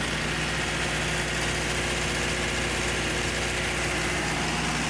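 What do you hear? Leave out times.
Cummins QSB5-G7 four-cylinder diesel engine of a Doosan G70 62 kW generator set running steadily at its 1800 rpm governed speed, with no load on the generator.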